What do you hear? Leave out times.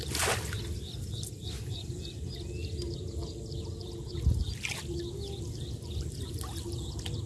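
Water splashing and dripping as a hoop net fish trap is lifted out of the water beside a wooden boat, over a steady low rumble.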